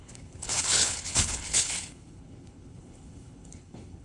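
Crinkly packaging being handled: a burst of crinkling and crushing about half a second in, with a light knock in the middle of it, then a few faint clicks.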